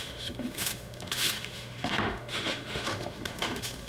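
Cardboard box packaging being handled: irregular rustling, scraping and light knocks as the contents are taken out.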